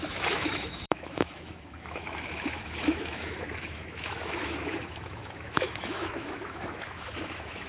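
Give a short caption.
Small waves lapping and splashing against a stone lakeshore embankment.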